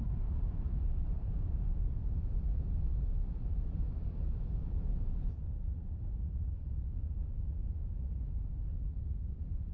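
Steady low rumble of a coach bus on the freeway, engine and road noise heard from inside the cabin. About five seconds in it turns slightly quieter and duller, losing its hiss.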